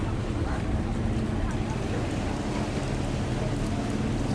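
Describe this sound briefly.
Rain falling on a car's roof and windshield, heard from inside the cabin over the steady low hum of the idling or slow-moving car.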